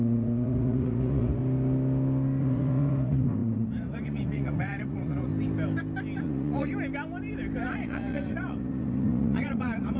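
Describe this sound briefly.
K20/K24 all-motor four-cylinder in a K-swapped Acura Integra under hard acceleration, heard from inside its stripped cabin.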